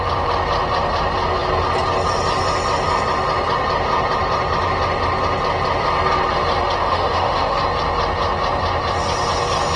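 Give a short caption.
Model diesel locomotive's sound decoder playing a steady diesel engine sound through its small speaker as the engine slowly shoves a boxcar.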